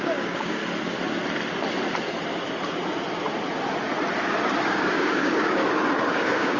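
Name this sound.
monkey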